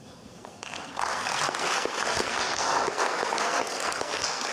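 Audience applauding, starting about a second in and building to a steady patter of many claps.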